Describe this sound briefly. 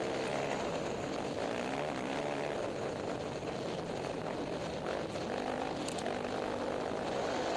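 Dirt bike engine running hard at race pace, its revs rising and falling with throttle and gear changes, heard from a helmet camera with rushing wind noise.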